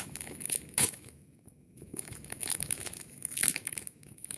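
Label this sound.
card packet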